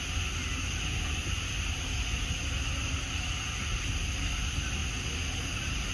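Steady outdoor background noise: a low rumble under an even high hiss, with no distinct events.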